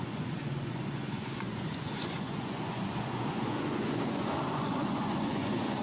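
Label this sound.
vehicle engine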